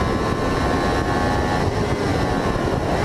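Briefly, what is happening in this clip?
Kawasaki Ninja 300's parallel-twin engine running at high revs on track, heard onboard over heavy wind noise. Its pitch rises and falls through gear changes.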